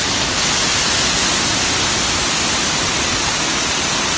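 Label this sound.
waterfall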